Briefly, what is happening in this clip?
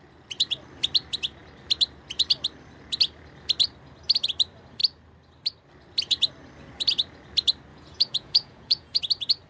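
European goldfinch calling.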